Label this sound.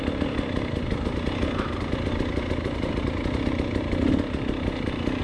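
dirt bike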